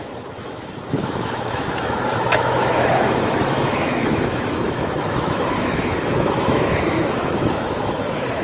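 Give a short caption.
Wind rushing over the microphone and tyre noise on asphalt while riding a road bike, with a few sharp clicks.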